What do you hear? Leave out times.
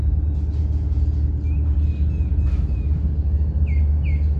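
A steady low rumble with birds chirping a few times over it.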